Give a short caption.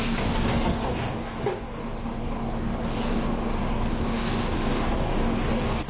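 Inside a Volvo B12M articulated bus on the move: the diesel engine drones under a steady rumble of rattles and creaks from the body and articulation joint.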